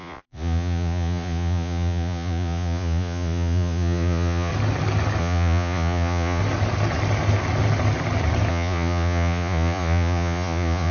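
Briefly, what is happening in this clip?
A pot of fish stewing in vinegar broth boiling hard, a steady bubbling over a low hum.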